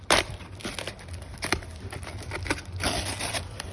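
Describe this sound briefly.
A taped cardboard parcel being cut and torn open by hand: packing tape ripping, cardboard scraping and plastic crinkling, with many scattered sharp clicks and taps.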